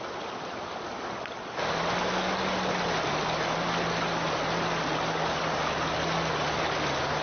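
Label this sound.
river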